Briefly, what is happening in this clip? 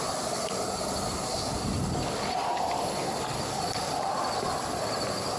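Outdoor background noise.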